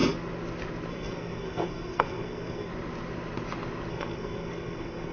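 A metal eating utensil knocks sharply against a bowl once, followed about two seconds later by a couple of softer taps and scrapes as food in the bowl is turned and broken up.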